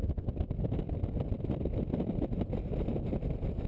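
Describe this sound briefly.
Strong wind blasting across the camera microphone: a loud, steady, low rush of noise with no break.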